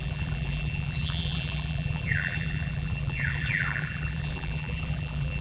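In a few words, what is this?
animal calls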